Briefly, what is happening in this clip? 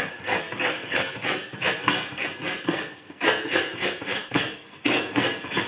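Fresh coconut half being scraped against a tabletop coconut grater, shredding the white flesh.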